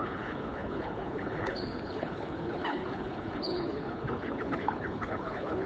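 Waterfowl calling over steady outdoor background noise: scattered short calls, with a quick run of calls about five seconds in.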